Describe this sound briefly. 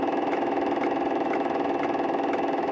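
A steady mechanical hum made of several unchanging tones, with a fine, rapid clatter running under it; it does not change at all over the whole stretch.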